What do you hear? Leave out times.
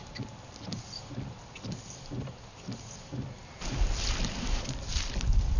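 Michelin silicone windshield wiper blade sweeping across a wet windshield with quite a bit of squeaking.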